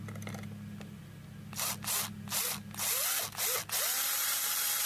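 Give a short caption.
Small cordless drill with a long twist bit drilling a hole through a PVC handrail bracket.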